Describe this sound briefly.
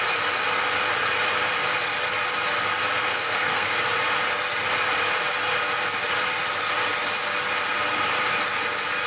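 Wood lathe running steadily as a hand-held turning chisel cuts into a spinning wooden spindle, a continuous scraping of shavings over the steady hum of the lathe's motor.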